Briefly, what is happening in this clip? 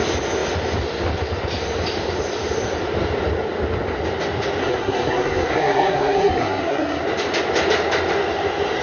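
R160A New York City subway car running at speed through a tunnel, heard from inside the car: a steady rumble and rush of wheels on rail with a held whining tone.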